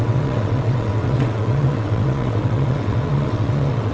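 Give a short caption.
Refrigeration unit of a rolled-ice-cream cold plate humming steadily with a fast even pulse.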